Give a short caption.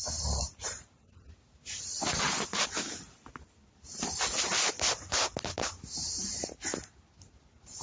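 An elderly, dying Shiba Inu breathing with effort.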